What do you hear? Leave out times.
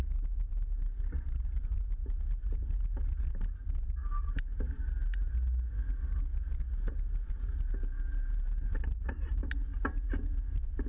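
Jeep engine running at low speed as it crawls over a rough, rocky dirt trail, heard as a heavy low rumble through the hood. Scattered sharp knocks and clunks from the body and suspension come over the rocks.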